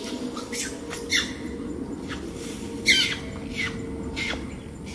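A series of short animal calls, each falling quickly in pitch, coming about once or twice a second over a steady low background hum.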